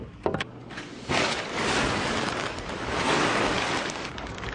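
A few sharp knocks, then from about a second in a loud, dense crackling rustle: the camera's microphone being handled and rubbed as the camera is picked up and moved.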